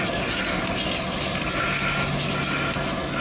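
Hard plastic pieces of a car phone mount being handled and fitted together: faint rubbing with a few small clicks.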